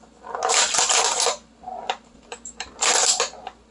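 Ball rattling around the playfield of a wooden toy pinball machine, with its flippers clacking: two bursts of rapid clicking and clattering, one about a second in and another near three seconds.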